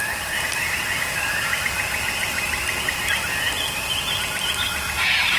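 Night-time chorus of small animal calls outdoors: a rapid pulsed trill repeating steadily, with a short louder rustling burst near the end.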